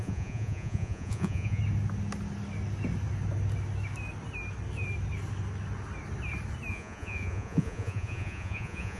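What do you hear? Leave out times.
Honey bees humming steadily from an open hive, with a few sharp clicks as a hive tool pries the frames loose.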